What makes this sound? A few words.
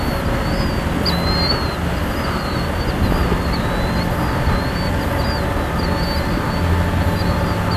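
bird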